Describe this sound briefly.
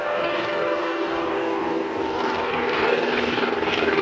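Piston aero engine of a scale-replica SE5A biplane running steadily, its level swelling a little a few times.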